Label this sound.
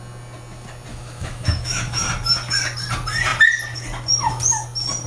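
dog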